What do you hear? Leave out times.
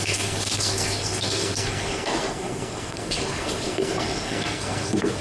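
Squid, tofu and potato gulai in coconut milk simmering in a wok, with small scattered bubbling pops over a steady low hum.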